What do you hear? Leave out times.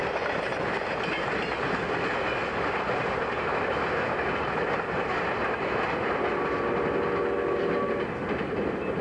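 CSX freight train rolling past, a steady rumble and clatter of wheels on rail.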